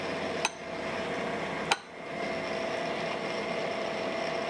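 Cam grinder running with a steady hum, broken by two sharp metal knocks about a second apart as the dividing head is worked by hand.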